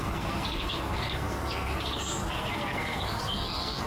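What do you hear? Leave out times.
Small garden birds chirping on and off, many short high calls, over a steady low background hum of outdoor ambience.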